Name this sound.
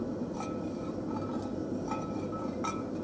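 tongs and pan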